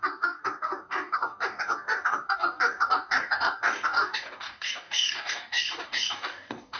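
Chukar partridge calling: a long, even series of rapid clucking notes, about five a second.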